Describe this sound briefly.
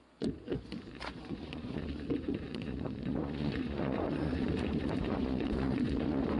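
Bicycle ridden over a loose gravel track.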